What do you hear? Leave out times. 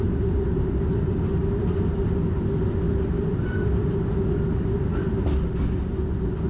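NS DDZ double-deck Intercity train running steadily at line speed, heard from inside the driver's cab: a constant deep rumble of wheels on rail with a faint steady tone over it. A few short clicks come late on.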